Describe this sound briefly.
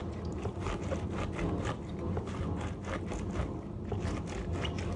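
A lemon half being pressed and twisted by hand on a plastic citrus reamer, an irregular run of small clicks as the pulp is ground against the ridges to wring out all the juice.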